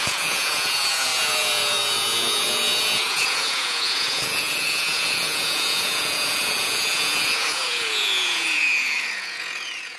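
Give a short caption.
DeWalt angle grinder with a cut-off wheel cutting through a steel exhaust pipe: a loud, rough grinding whine whose pitch shifts as the wheel is loaded.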